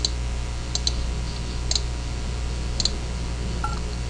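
Computer mouse clicking: a few quick pairs of clicks, like double-clicks, over a low steady hum.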